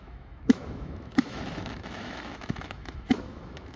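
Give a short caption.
Aerial fireworks going off.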